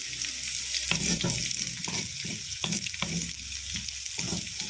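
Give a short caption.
Ground spice paste, sliced onion and leaves sizzling steadily in a metal wok, with a wooden spatula scraping and knocking against the pan now and then as it is stirred.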